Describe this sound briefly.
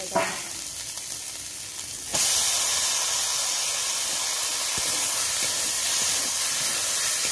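Onion and spice masala sizzling in hot oil in a kadai, turned with a flat metal spatula.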